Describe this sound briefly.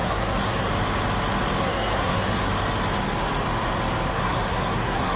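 Diesel engine of a Morooka MST-2200VD tracked carrier running steadily.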